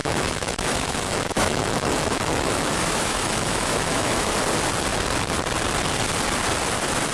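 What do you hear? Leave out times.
Wind rushing over a phone's microphone and overloading it, on a Honda NX4 Falcon single-cylinder motorcycle ridden flat out at high speed.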